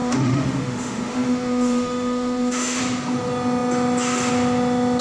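120-ton hydraulic die casting machine running a cycle: the steady hum of its hydraulic pump, a sudden knock about a third of a second in, then two hissing surges as the die opens.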